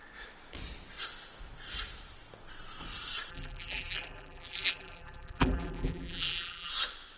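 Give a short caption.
Martial artists in a hall moving through a drill: irregular thuds of feet and bodies on the floor and a string of short, sharp swishes.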